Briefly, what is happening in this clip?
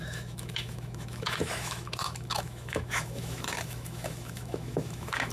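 Australian cattle dog eating dry kibble from a plastic maze slow-feed bowl: irregular sharp clicks and crunches as it picks pieces out and chews them.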